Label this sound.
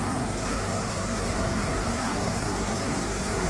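tractor thresher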